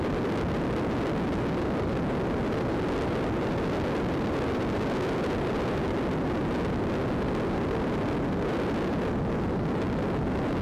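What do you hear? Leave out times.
Honda CBR sport motorcycle cruising at a steady road speed: its engine runs evenly under a constant rush of wind noise on the microphone.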